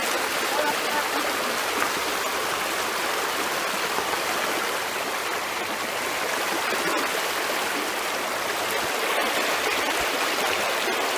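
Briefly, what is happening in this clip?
Shallow, rocky creek running over stones.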